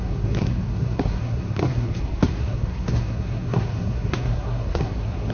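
Footsteps on stone paving, hard heels clicking at an even pace, about three steps every two seconds, over a steady low rumble.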